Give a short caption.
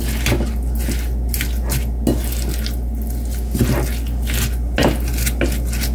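Wooden spoon stirring shredded cabbage into Korean pancake batter (pancake and frying flour with a little water) in a bowl, giving irregular wet scrapes and knocks against the bowl over a steady low hum.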